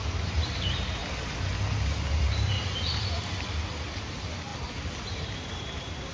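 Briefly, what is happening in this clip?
Open-air rooftop ambience.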